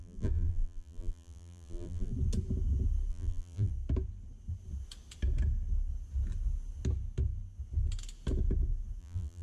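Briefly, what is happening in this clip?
Socket wrench ratchet clicking in short, irregular runs as the oil pump bolts are run down and torqued on a Detroit Diesel 3-53 front cover, with knocks and clinks of metal tools and sockets being handled.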